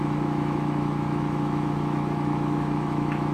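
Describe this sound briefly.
Electric water pump motor running with a steady, even hum as it pumps water up to fill the tank.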